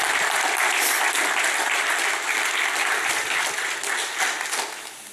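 Audience applauding at the end of a talk, the clapping thinning out and dying away near the end. Two short dull thumps come just before it ends.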